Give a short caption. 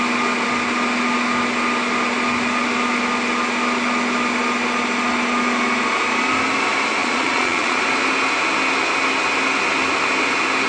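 Dell PowerEdge R720xd server's cooling fans running with a steady rush of air and whine while the server boots.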